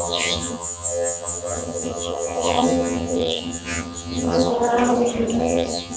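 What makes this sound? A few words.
insect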